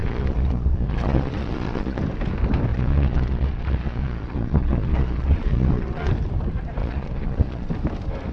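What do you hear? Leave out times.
A mountain bike riding fast down a dirt trail: steady wind noise on the camera's microphone and tyres rolling over dirt, with the clatter and knocks of the bike over bumps and jump landings scattered throughout.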